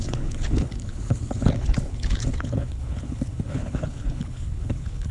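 A hooked bass splashing at the water's surface beside a boat as it is landed by hand: irregular short splashes and handling knocks over a steady low wind rumble on the microphone.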